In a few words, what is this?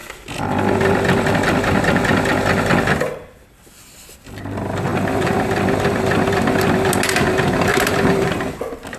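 sewing machine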